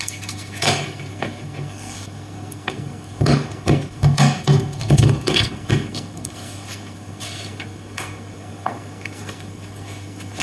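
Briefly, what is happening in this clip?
18650 lithium-ion cells being handled and pressed into a plastic battery holder on a circuit board.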